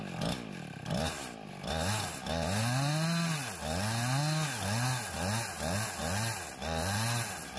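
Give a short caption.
Gasoline chainsaw cutting into a pine trunk.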